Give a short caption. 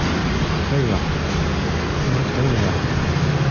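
City street traffic: cars and motorcycles passing on a road.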